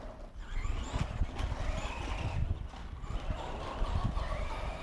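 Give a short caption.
Radio-controlled trucks driving on asphalt, their motors whining up and down in pitch with the throttle.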